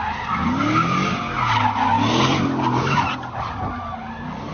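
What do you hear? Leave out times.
Chevrolet Silverado pickup doing donuts: tyres screeching hard, with the engine revving up and falling back again and again.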